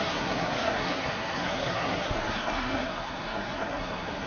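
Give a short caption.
Steady rushing hiss of steam pouring out from under the cloth cover of a stainless-steel commercial steamer, with a low hum underneath.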